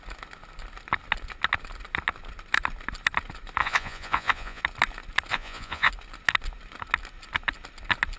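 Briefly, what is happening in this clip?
Horses cantering through shallow surf, heard through a GoPro's housing: a steady muffled hiss of wind and water with sharp knocks from the horse's stride.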